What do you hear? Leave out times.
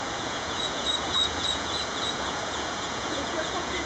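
Ducklings peeping: many short, high peeps scattered throughout, over a steady low hum and hiss.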